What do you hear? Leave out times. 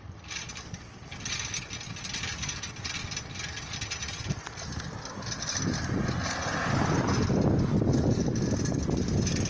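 Steady road and traffic noise heard while moving along a street, with frequent small knocks and rattles.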